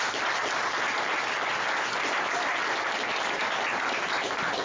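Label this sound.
applause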